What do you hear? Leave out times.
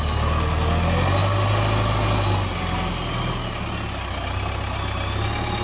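JCB 3DX backhoe loader's diesel engine running and revving up and down as the machine drives and works its front loader bucket of soil.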